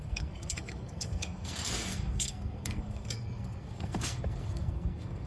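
Scattered light clinks and crinkles of a glass bottle and aluminium foil being handled while sauce is poured over meat on the foil, over a steady low hum.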